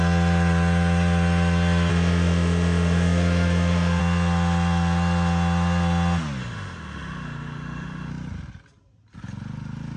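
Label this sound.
brush cutter engine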